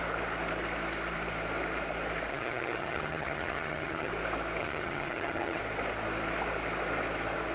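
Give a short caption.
Outboard motor on an inflatable boat running at a steady trolling speed, with water rushing past the hull. Two sharp clicks cut through.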